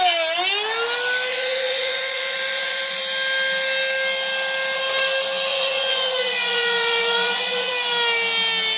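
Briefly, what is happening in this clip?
Makita trim router running at full speed and cutting a finger-pull recess into the edge of a wood door, a high steady whine. Its pitch sags and recovers several times as it is pushed through the cut.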